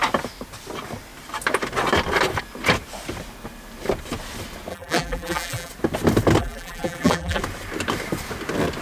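Plastic centre-console trim and wiring being handled in a pickup's cab: scattered rustling and rattling, with sharp plastic clicks, the loudest two about four and a half and six and a half seconds in, as the trim panel is pressed back into place.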